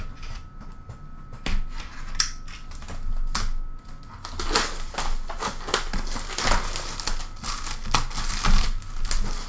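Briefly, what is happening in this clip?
Cardboard packaging and tape being torn and peeled as a box is opened, with rustling and irregular knocks from handling the carton.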